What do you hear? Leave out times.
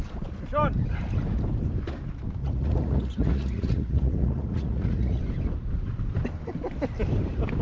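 Wind buffeting the microphone on open water, a heavy rumbling noise with irregular gusts, over choppy sea lapping around a drifting jet ski.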